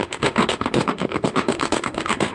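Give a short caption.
Clear plastic poly bag crinkling and crackling as it is handled and cut open by hand.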